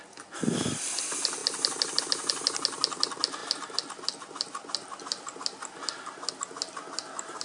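Willcox & Gibbs hand-crank chain stitch sewing machine stitching fabric as its hand wheel is turned: a quiet, light, even ticking of the needle mechanism, about seven ticks a second, slowing toward the end. Just before the stitching starts there is a soft low thump.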